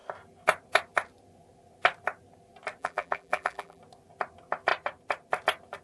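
Brass plug of a BKS round lock cylinder knocked against a wooden workbench as its old, worn pin tumblers drop out and click onto the wood. It makes an irregular run of sharp little clicks and taps, several in quick succession.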